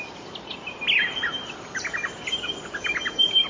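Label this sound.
truck engine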